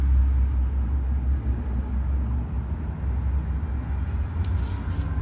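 Steady low outdoor background rumble, with a few light rustles of paper about five seconds in as a hand moves across the receipt sheets.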